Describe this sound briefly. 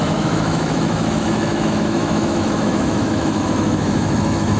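T-40 tractor diesel engines running at idle.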